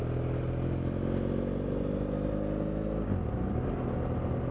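BMW F800GS parallel-twin motorcycle engine running under way, its note rising slowly as the bike pulls, then dropping away abruptly about three seconds in, over steady wind rush.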